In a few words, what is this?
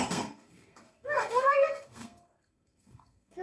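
child voice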